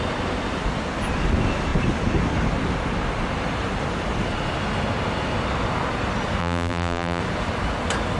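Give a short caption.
Steady road traffic noise from cars on the carriageway.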